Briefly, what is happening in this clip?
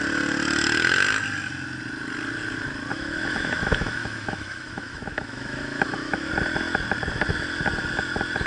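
Yamaha TT-R125 dirt bike's single-cylinder four-stroke engine running on a rough trail, its pitch rising and falling with the throttle.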